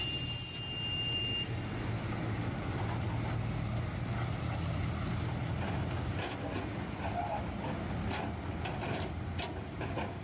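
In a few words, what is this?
dump truck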